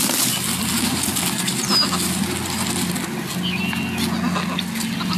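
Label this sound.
goat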